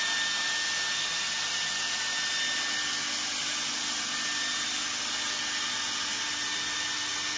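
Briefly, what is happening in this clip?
CNC router spindle running, a steady high-pitched whine over a loud hiss, with a lower hum underneath.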